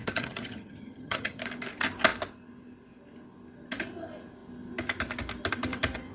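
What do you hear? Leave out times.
Typing on a computer keyboard: short runs of key clicks separated by pauses, with a few single, sharper key strokes.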